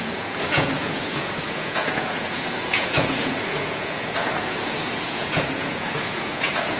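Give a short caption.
Automatic rigid box making machine running.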